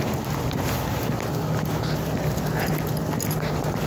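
Footsteps of a person and a small leashed dog on a concrete sidewalk: scattered light clicks and taps at uneven spacing, over a steady low hum.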